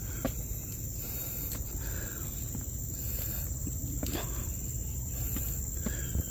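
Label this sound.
insects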